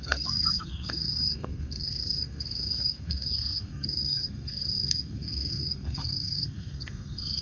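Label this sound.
insects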